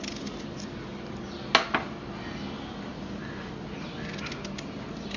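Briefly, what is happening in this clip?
A small kitchen knife shaving the skin off a chow chow (chayote) in short strokes: light scrapes and clicks.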